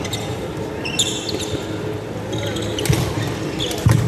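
Badminton rally: shuttlecock hits with racket clicks, and shoes squeaking on the wooden court floor, echoing in a large sports hall. The loudest sound is a heavy thud a little after four seconds, as a player lunges low for the shuttle.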